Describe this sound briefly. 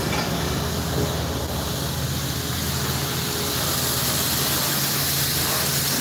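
Steady hum of self-serve car wash equipment.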